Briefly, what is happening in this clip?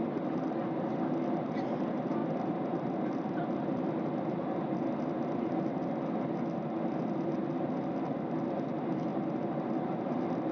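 Steady drone of a jet airliner's cabin at cruise: the rush of air along the fuselage and the engines' hum, even and unchanging.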